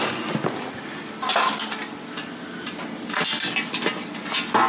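A welded sheet-steel door pocket clanking and scraping on a concrete floor as it is handled and picked up: three short metallic clatters, the loudest about halfway through.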